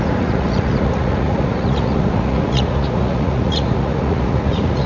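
Small birds giving short, high chirps every so often over a steady low rumble.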